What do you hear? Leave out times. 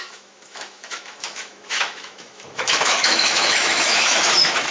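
Two quick clicks from a shop light's pull-chain switch.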